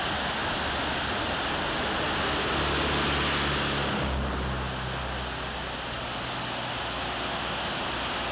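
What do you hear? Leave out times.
Steady rushing hiss of a waterfall pouring over rocks.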